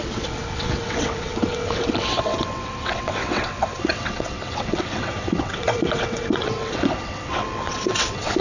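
Rottweiler mother licking her newborn puppy clean: irregular wet licks and mouth clicks, louder in the second half.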